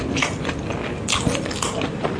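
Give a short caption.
Close-miked chewing of momos (dumplings).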